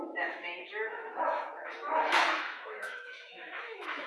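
Dogs barking in a shelter kennel, several barks with the loudest about two and a half seconds in, over indistinct human voices.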